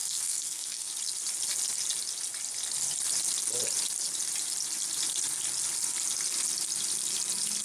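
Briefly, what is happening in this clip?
Masala-coated parrot fish pieces shallow-frying in hot oil on a tawa: a steady sizzle with fine spattering crackles throughout.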